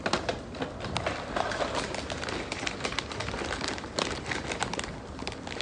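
A plastic potato-crisp bag crinkling and rustling in irregular crackles as it is handled and a hand rummages inside it for chips.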